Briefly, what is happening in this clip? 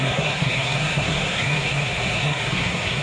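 Steady rushing airflow inside an unpowered sailplane's cockpit in gliding flight, with the small canopy window open to the slipstream.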